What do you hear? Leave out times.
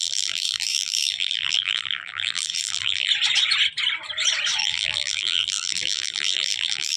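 Flock of budgerigars chattering without a break: many overlapping high chirps, warbles and squawks from several birds at once.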